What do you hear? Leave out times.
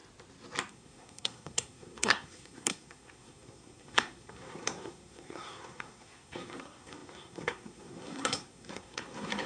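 Wooden snake cube puzzle being twisted and folded by hand: irregular clicks and light knocks of its small wooden blocks against each other and the wooden tabletop.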